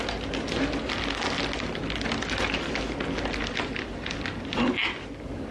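Plastic bag of shredded mozzarella crinkling and rustling as a hand digs out cheese to sprinkle, a dense run of small crackles. About four and a half seconds in there is a short, louder voice sound, after which the crinkling stops.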